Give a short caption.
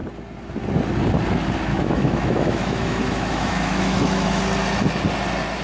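2005 New Holland LT190B compact track loader's four-cylinder turbo diesel running as the machine drives on its tracks and raises its loader arms.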